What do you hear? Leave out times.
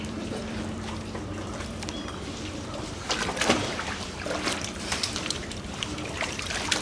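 Sea lions splashing and sloshing through shallow pool water around ice blocks.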